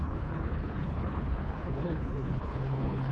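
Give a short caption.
Steady road traffic noise from a multi-lane highway: a continuous low rumble of cars and vans passing below.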